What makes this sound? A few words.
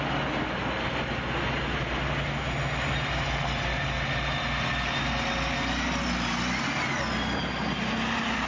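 farm machinery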